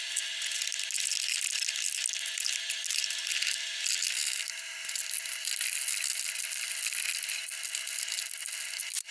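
Small metallic clicks and rattles of seat belt hardware and tools as the front seat belt anchors are bolted back in. The sound is thin, with no low end, over a faint steady tone.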